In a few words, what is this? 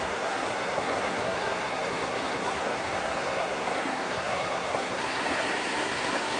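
stream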